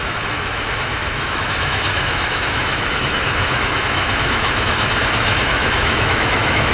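Norfolk & Western 611, a J-class 4-8-4 steam locomotive, approaching: a steady rush of exhaust and running gear that grows steadily louder, with quick, even exhaust beats coming through from about a third of the way in.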